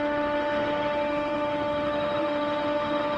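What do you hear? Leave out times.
Steady machinery hum from water treatment plant equipment, a continuous drone holding several fixed pitches with no rhythm or change.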